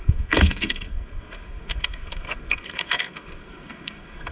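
Irregular light clicks and clatter of small hard objects being handled, with a louder clatter about half a second in and a sharp click near the three-second mark.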